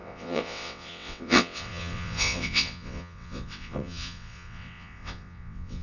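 Light clicks and taps of a steel rule, marker and aluminium angle pieces being handled on a workbench, with one sharper click a little under one and a half seconds in. A low steady hum starts about one and a half seconds in.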